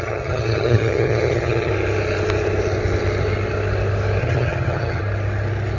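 A motor vehicle's engine hum, steady in pitch, growing louder over the first couple of seconds and then holding level.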